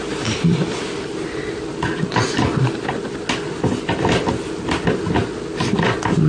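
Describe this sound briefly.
A hand screwdriver turning a screw into a particleboard bookcase panel: scattered, irregular small clicks and knocks from the tool and the panel being handled.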